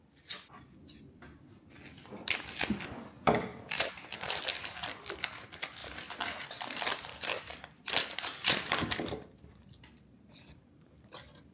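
Foil blind-bag packet being opened by hand, its wrapper crinkling and rustling loudly for several seconds, then quieter rustles near the end.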